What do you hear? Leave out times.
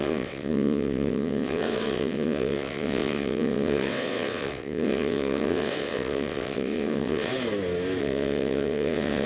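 Dirt bike engine revving up and down over and over, the throttle worked in short bursts as the bike picks its way over loose rock.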